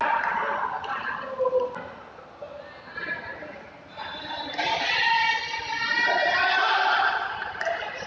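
Human voices shouting and yelling in a hall, rising to a long, loud yell about six and a half seconds in.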